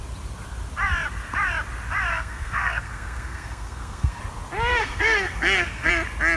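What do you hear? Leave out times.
A duck quacking.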